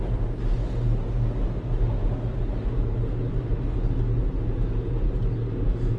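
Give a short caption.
Steady low rumble of a bicycle ride recorded on a bike-mounted action camera: wind buffeting the microphone and the tyres rolling over asphalt.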